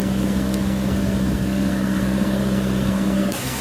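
A steady mechanical hum of an engine running at constant speed, with one strong low tone over a rumble; it cuts off suddenly about three and a half seconds in.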